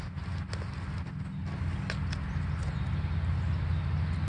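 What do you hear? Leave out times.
Low rumble on the microphone that grows slightly louder, with a few faint clicks and taps as fishing gear is handled.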